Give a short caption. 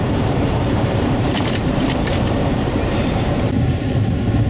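Cabin noise of a 2003 Acura MDX cruising on a highway: a steady low drone of road and engine noise, with a couple of brief clicks.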